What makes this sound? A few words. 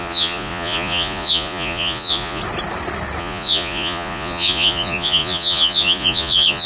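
white-eye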